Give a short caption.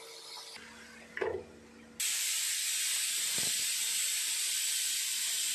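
Plastic spatula stirring shredded cabbage in a nonstick wok, with light scrapes and taps over a soft sizzle.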